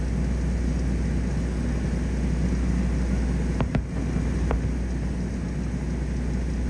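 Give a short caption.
Aerial firework shells bursting at a distance: a continuous rolling rumble of booms, broken by a few sharp cracks.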